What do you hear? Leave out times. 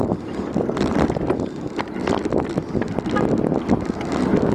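Wind on the microphone and tyre and road noise from a bicycle-mounted camera while riding, with frequent small rattles and clicks from the bike and mount over the pavement.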